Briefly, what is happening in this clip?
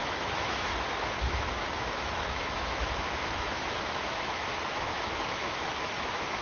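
Steady rain pattering on a tent, heard from inside: an even, unbroken hiss with a low rumble underneath.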